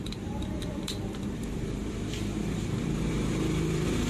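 Low engine rumble of background traffic that grows a little louder toward the end. Over it come a few light clicks of a screwdriver and the metal lamp housing being handled, the sharpest about a second in.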